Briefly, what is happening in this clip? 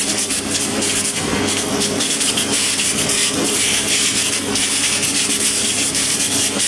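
Green pepper vision-sorting line running: conveyor belts and their geared electric motors give a steady hum under a continuous fine rattle and clatter.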